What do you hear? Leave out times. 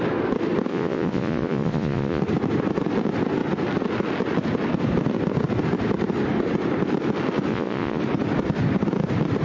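Professional fireworks display.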